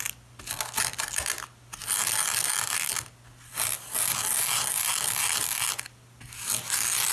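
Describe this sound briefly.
Pink moldable play sand crunching as a cylinder presses it down and grinds it against a glass mirror, in a string of crunches with short pauses between.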